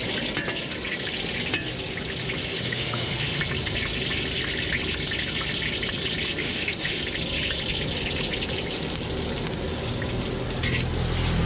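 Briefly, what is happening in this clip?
Oil sizzling in a hot wok.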